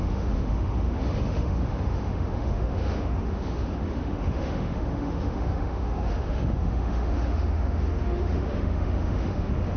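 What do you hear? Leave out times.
Wind buffeting the microphone during a bicycle ride: a steady low rumble.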